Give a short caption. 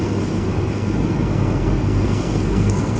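A few sharp clinks of dishes and utensils, one ringing briefly, as pizza toppings are spread on a baking tray, over a steady low hum.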